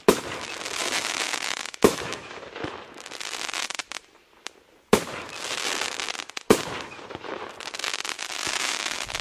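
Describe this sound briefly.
Pyrotrade Xenon 16-shot firework battery firing.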